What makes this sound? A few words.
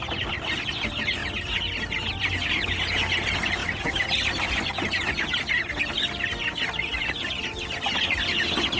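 chicks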